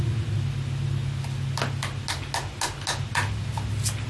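Tarot cards being shuffled by hand: a run of short sharp clicks, about three or four a second, starting one and a half seconds in. A steady low hum runs underneath.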